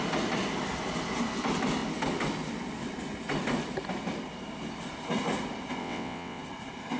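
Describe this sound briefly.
A 700-series Rail Star Shinkansen train running past on the tracks: a steady rumble of wheels on rail, with sharp clicks as the wheels cross rail joints.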